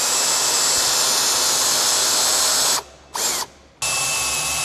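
Cordless drill running in reverse, drilling into a broken stud with a left-handed cobalt drill bit to back the stud out. The motor whine runs steadily for about three seconds and stops, then comes a short burst, and a second steady run starts about a second later.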